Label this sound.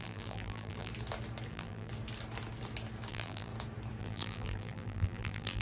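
packaging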